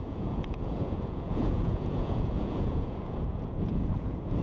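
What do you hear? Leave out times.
Wind buffeting the microphone of a rider-mounted action camera on a fast downhill mountain bike run, over the rumble of tyres on a dirt trail. Frequent sharp knocks and rattles of the bike over rough ground.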